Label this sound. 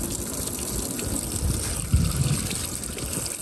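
water tap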